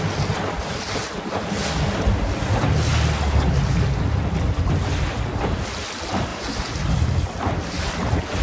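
Wind buffeting the microphone over choppy open sea, with waves splashing and a low rumble underneath; the gusts come and go every second or so.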